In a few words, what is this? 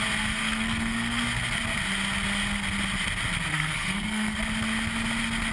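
car engine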